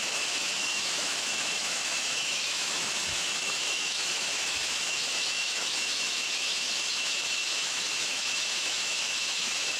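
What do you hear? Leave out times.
Steady rushing hiss of monsoon rain and running water, with a continuous high-pitched drone over it and a few faint low thumps.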